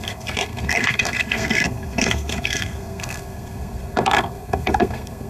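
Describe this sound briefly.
Small steel needle rollers clicking and clinking against one another and the steel gear as they are set one by one into the bore of a Spicer T-90 transmission cluster gear.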